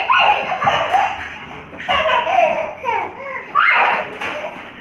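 Young children laughing and squealing in play, a string of short high-pitched outbursts that slide down in pitch.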